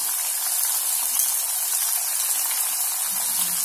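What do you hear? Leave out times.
Batter-coated brinjal slices deep-frying in hot oil in a stainless steel pan.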